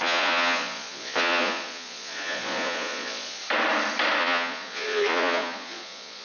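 Heavy metal clanks as a rusty rear-axle part with its brake disc is set down and knocked about on a steel welding table, about six sharp knocks, each ringing out briefly.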